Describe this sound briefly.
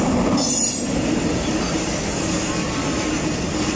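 Indian Railways WAG-9 electric locomotive sounding its horn in two long blasts.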